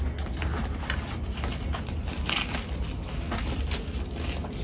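Puffed, deep-fried bhature being pulled and torn apart by hand, in a run of faint, irregular crackles as the crisp bread breaks.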